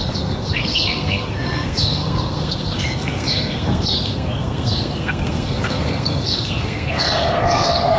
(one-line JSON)
{"title": "Ramat Gan, Israel - Morning birds", "date": "2016-03-19 08:54:00", "latitude": "32.06", "longitude": "34.83", "altitude": "56", "timezone": "Asia/Jerusalem"}